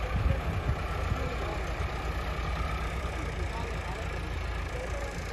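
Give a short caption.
Massey Ferguson 385 tractor's four-cylinder diesel engine running steadily as the tractor drives and turns across a tilled field.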